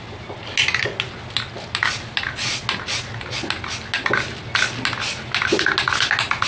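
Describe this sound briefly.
Aerosol can of Rust-Oleum filler primer being shaken, its mixing ball rattling in quick runs of clicks.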